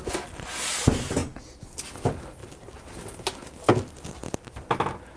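A rigid cardboard product box being handled and opened: a brushing slide of the lid about half a second in, then a few light knocks and taps of cardboard and packaging.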